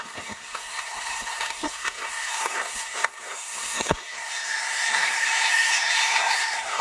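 Small electric utility transfer pump draining a water heater, running with a steady whine. About halfway through it becomes a louder squeal as it sucks air, the sign that the tank is empty. Its pitch sags near the end, with a couple of knocks along the way.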